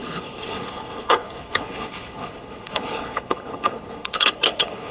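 Spanner on the rear axle nut of a Yamaha Ténéré 700 being tightened by hand: scattered sharp metal clicks and clinks as the tool is worked and repositioned, with several in quick succession near the end.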